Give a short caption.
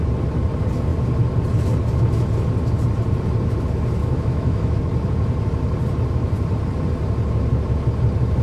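Cummins ISL9 diesel engine of a NABI 40-SFW transit bus heard from inside the bus, running steadily: a constant low rumble with a steady whine above it.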